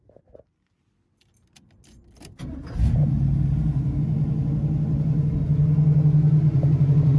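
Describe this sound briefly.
1979 Chevrolet Camaro Z28's V8 engine being started.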